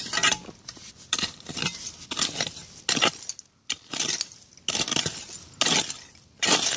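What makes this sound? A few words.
digging tool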